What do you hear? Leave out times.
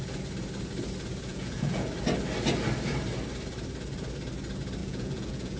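Diesel truck engine idling steadily, heard from inside a truck's cab.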